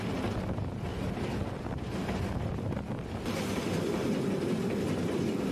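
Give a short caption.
NSB class 7a steam locomotive running along the main line, its steady rumble mixed with the noise of the wheels on the rails.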